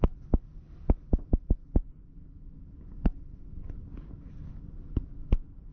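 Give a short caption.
Irregular sharp knocks and thumps.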